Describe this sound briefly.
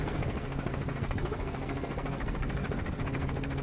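Helicopter in flight heard from inside the cabin: a steady engine and rotor drone with rapid rotor chop.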